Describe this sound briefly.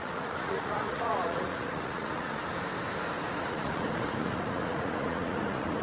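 A riverboat's engine running steadily with a low hum, mixed with wind noise on the open deck; indistinct voices come and go in the background.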